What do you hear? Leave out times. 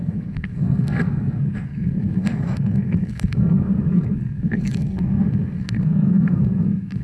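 Muffled underwater noise picked up by a submerged camera.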